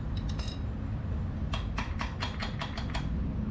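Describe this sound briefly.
Steady low background rumble.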